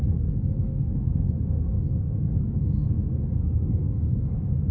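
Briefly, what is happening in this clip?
Steady low rumble of an Airbus A321-200's cabin in flight, heard from a window seat over the wing: the noise of its IAE V2500 turbofan engines and of the airflow past the fuselage.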